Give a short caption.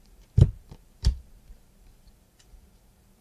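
Basketball trading cards being handled and flipped through by hand.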